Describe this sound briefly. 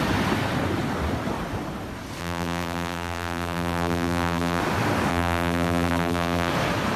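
Small waves breaking and washing up a sandy beach.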